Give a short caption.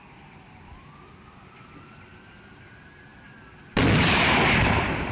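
Anvil shoot.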